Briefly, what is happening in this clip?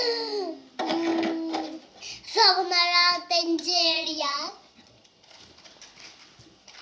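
Children's voices: short exclamations and babbling.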